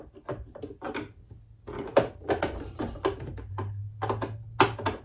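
Irregular light clicks and taps of a Phillips screwdriver and hands working a screw out of a Brother sewing machine's plastic housing.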